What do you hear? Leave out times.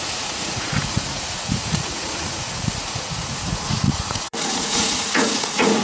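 Marinated turkey breast and sausages sizzling on a charcoal grill's grate, a steady hiss.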